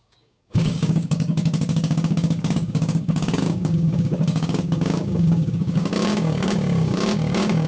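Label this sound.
motorcycle engine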